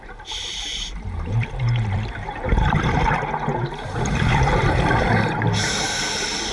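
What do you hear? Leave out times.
Scuba regulator breathing underwater: a hiss at each inhale through the demand valve.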